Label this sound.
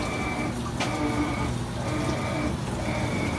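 machine hum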